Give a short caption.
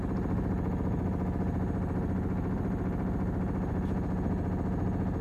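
Gorenje UseLogic front-loading washing machine on a spin cycle.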